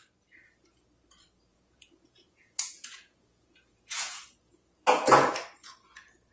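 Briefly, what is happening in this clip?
Plastic wrapping crinkling and rustling in irregular bursts while the booster seat's strap set is unwrapped and handled, with sharp clicks and clacks of the straps' plastic buckles.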